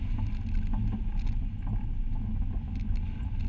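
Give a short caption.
Side-by-side UTV's engine running steadily under way on a rough trail, with frequent short clatter and ticks over the drone.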